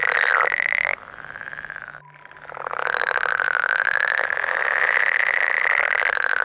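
Frog calling: a long, rapidly pulsing trill-like croak that stops about a second in, then a second long call starting about two and a half seconds in and lasting about five seconds.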